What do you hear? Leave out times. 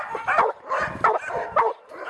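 A dog barking and yipping over and over in quick runs.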